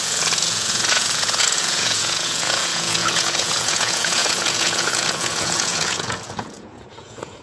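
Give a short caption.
Battery-powered power broom, a rotating bristle sweeper brush on a cordless trimmer powerhead, running as it sweeps loose gravel ballast off the rails, with a steady rattle of flung stones over the motor's hum.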